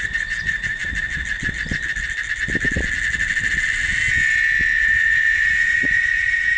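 A cicada (chicharra) singing: a steady, high, rapidly pulsing buzz that swells louder about halfway through and then eases off near the end. A low rumble with occasional knocks sits underneath.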